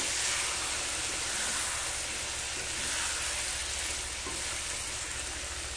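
Flat sim beans, chicken skin and tomato frying in oil in a kadai, a steady sizzle, with a wooden spatula stirring through them. The sizzle cuts off suddenly near the end.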